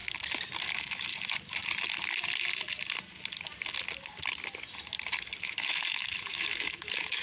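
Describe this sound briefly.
Foil-lined plastic snack packet of aloo bhujia crinkling and crackling as a rhesus macaque's hands rummage in it and pull out the fried noodles. The crinkling comes in repeated louder bursts with small clicks and rustles between.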